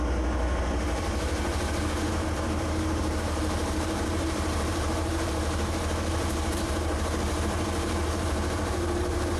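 DL-class diesel-electric locomotive heard from inside its cab as it gets under way: a steady diesel engine drone whose low note shifts up about a second in, with a whine that slowly rises in pitch.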